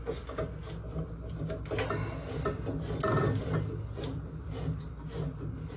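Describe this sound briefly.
Thermal expansion tank being handled and screwed onto a threaded fitting on a copper water pipe.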